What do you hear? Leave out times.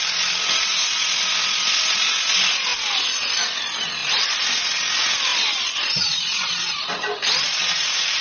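Angle grinder with a thin cutting disc slicing through 202 stainless steel sheet, a steady, high-pitched grinding as the disc cuts out a square panel.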